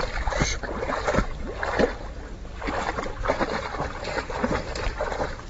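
An Irish Setter wading through shallow water and reeds: irregular small splashes and sloshing with rustling stems, growing fainter near the end.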